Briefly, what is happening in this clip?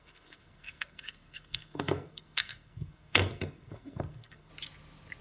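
Scattered small clicks, taps and rustles.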